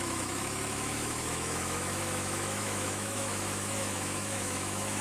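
New Holland tractor's diesel engine running steadily, heard up close from the driver's seat as the tractor moves along; the sound cuts in abruptly just after the start.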